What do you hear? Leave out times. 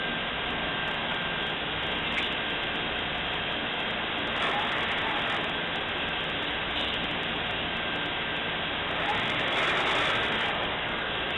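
Steady loud running noise of a Cincinnati Maxim 630 horizontal machining center and its shop machinery under power, with a thin steady high whine.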